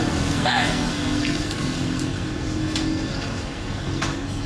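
A motor vehicle's engine running with a steady low hum, slowly fading, with a brief voice and a few light clicks.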